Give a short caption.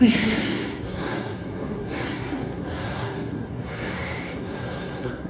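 A woman breathing hard and rhythmically through nose and mouth while exercising.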